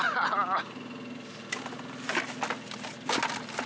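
Several sharp knocks and clatters as a freshly caught pike is handled into a plastic bucket in an inflatable boat, over the low steady hum of an idling outboard motor.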